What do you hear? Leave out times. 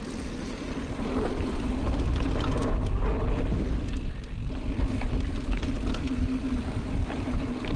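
Mountain bike riding down dirt forest singletrack: tyres rolling over dirt and roots, with wind and rumble on the handlebar-mounted camera's microphone. A steady hum runs through most of it, easing off briefly a few times.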